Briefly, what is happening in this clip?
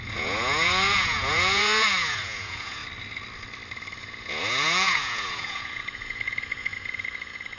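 Chainsaw cutting through pine limbs.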